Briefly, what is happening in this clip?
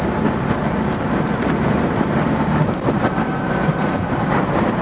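MAN 16.370 HOCL coach heard from inside the passenger cabin while under way.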